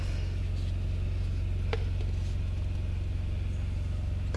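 Steady low drone of an idling engine, with two light clinks of a metal ladle against the Instant Pot's inner pot, about two seconds in and near the end.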